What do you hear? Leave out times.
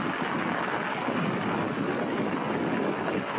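Steady wind buffeting the microphone of a mountain bike's camera during a fast descent, over the rolling rumble of knobby tyres on a packed-snow trail with scattered small knocks from bumps.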